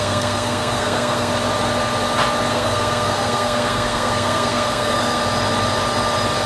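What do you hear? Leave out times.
A 5-axis CNC machine milling a car crankshaft: a steady running noise with several steady whining tones from the spindle and cutter.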